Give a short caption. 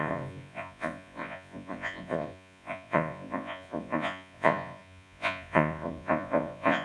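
Wooden rolling pin clacking against a round rolling board while stuffed paratha dough is rolled out.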